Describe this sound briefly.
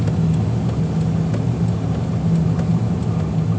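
Car interior while driving on rain-soaked roads.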